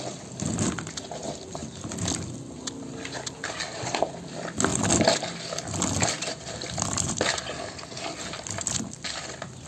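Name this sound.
food pouring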